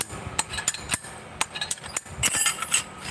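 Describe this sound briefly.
Metal hand tools clicking, clinking and tapping against a Honda Vario scooter's CVT driven pulley and its shaft as it is taken apart. A motor vehicle's engine hums in the background at times, fading in again late on.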